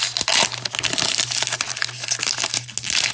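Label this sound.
card pack wrapper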